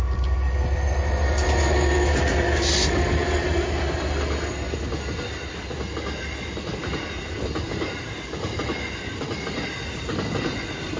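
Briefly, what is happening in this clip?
Watco grain train passing close.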